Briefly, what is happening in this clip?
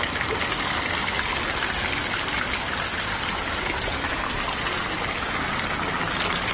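Steady rain falling, with many small drop ticks close by.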